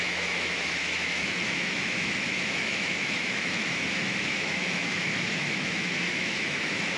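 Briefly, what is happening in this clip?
High-pressure car-wash wand spraying water onto a car body to rinse off soap foam.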